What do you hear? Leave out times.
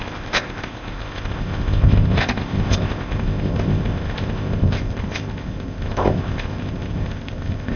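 Heavy rain falling steadily.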